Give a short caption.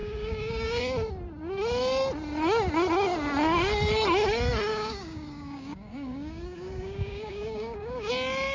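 The Tamiya Nitrage truggy's FR-32FX 5.2cc (.32) two-stroke nitro engine revving up and down as the car is driven. It makes a high buzz that rises and falls in pitch again and again and cuts back briefly several times when the throttle is let off.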